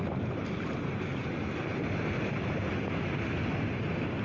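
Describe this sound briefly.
Steady wash of shallow surf running over wet sand, with wind buffeting the microphone.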